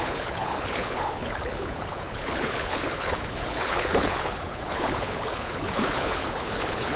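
Small, gentle waves lapping against shoreline rocks, a soft steady wash with little splashes and gurgles. The loudest splash comes about halfway through, and the sound cuts off suddenly near the end.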